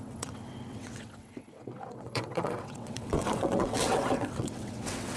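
A faint steady hum, then from about two seconds in irregular rustling, tapping and scrabbling handling noises as a caught crappie is held and turned in gloved hands.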